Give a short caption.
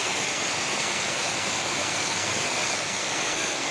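Heavy tropical rain pouring down on a street, a dense, even hiss that holds steady throughout.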